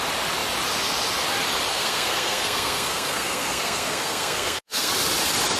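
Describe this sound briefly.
Water rushing over low rocky cascades of a small waterfall, a steady dense hiss of falling water.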